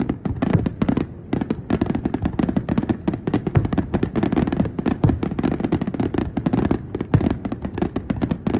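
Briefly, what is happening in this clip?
Aerial fireworks display: a few separate bangs.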